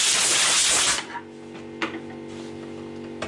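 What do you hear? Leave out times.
Compressed-air blow gun fed from a hose reel, hissing in long blasts.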